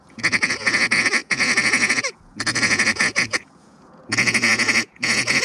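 A duck call blown by hand, close and loud, in a series of bursts of rapid quacking notes about a second each, calling to ducks in flight.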